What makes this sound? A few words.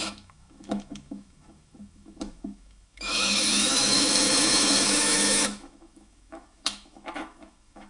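cordless drill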